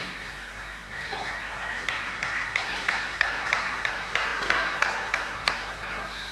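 Spectators applauding after a table tennis point. The clapping starts about half a second in and fades near the end, over a steady low electrical hum.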